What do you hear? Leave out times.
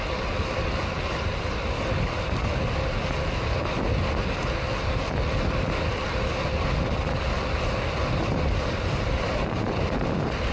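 Wind buffeting the microphone and tyre rumble from a BMX bike being ridden.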